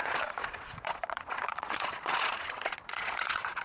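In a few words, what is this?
plastic crushing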